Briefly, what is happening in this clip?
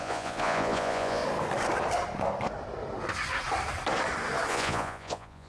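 Skateboard wheels rolling hard over concrete, broken by many sharp clacks and knocks of the board on the ground.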